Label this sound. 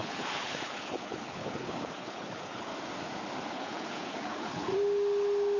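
foghorn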